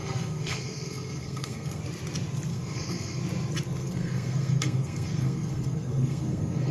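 A metal spoon stirring and scraping spice paste in a small ceramic bowl, with a few faint scattered clicks, over a steady low hum.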